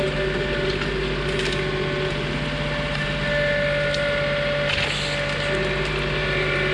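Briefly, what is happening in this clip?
John Deere 2032R compact tractor's three-cylinder diesel engine running steadily, with a higher whine that starts and stops several times.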